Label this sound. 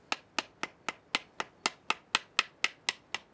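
knife tapping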